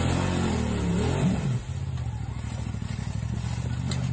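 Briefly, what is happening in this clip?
Side-by-side UTV engine running and revving in surges, the pitch rising and falling.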